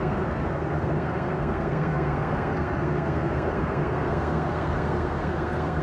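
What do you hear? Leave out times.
Steady cabin noise inside a Boeing 717 airliner in flight: an even rush of noise with a steady low hum from its rear-mounted turbofan engines.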